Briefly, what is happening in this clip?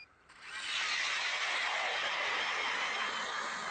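Power ice auger drilling a hole through lake ice.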